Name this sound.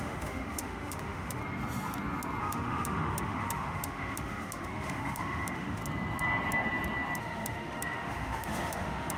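jump rope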